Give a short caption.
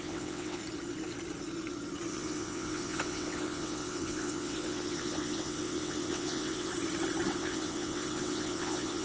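Faucet running steadily into a water-filled sink, the stream splashing over a white-faced capuchin monkey sitting under it, with a constant low hum beneath the rush of water.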